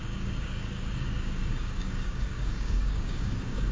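Car engine running at low speed, heard from inside the cabin as a steady low rumble that gets a little heavier about two seconds in. A faint, regular high beeping starts partway through.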